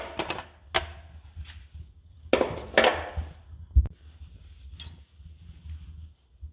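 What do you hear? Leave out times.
Motorcycle side cover being worked loose and pulled off, with several loud knocks and clatters. Later come short hissing bursts of an aerosol penetrating lubricant sprayed onto the exhaust bolts to loosen them.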